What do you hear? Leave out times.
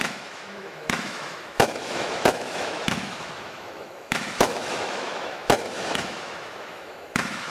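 Furor Blaster FC2020 fireworks cake (20 shots, 20 mm calibre) firing its shots one after another.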